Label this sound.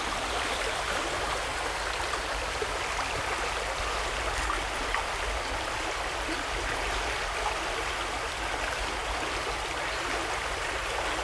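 stream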